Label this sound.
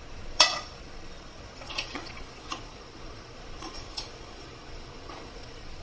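frying food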